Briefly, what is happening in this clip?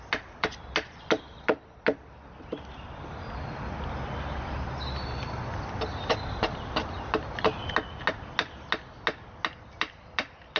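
Wood being chopped with quick, even strokes.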